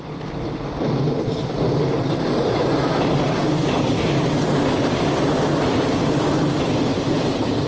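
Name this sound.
train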